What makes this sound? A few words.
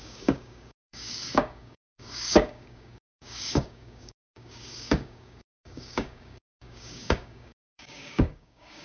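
knocking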